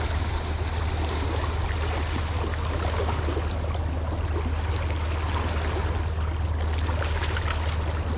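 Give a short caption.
Seawater sloshing and lapping, over a steady low rumble, with a few brief splashes.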